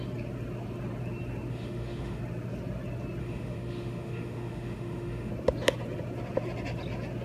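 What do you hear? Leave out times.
Steady low hum of a large barn fan.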